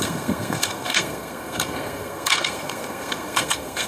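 Irregular sharp clicks and light knocks, about a dozen, a few louder than the rest, as a stopped electric chainsaw's bar is lifted out of a cut in a plastic pipe. The saw's motor is not running.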